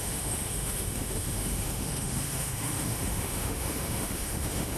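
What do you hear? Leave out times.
Honda TMX 125's single-cylinder four-stroke engine running at road speed, mixed with steady wind rush on the microphone.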